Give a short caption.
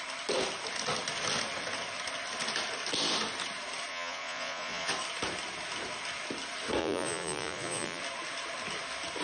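Cardboard boxes knocking and clattering on a small mecanum-wheel conveyor module as its driven wheels carry them along.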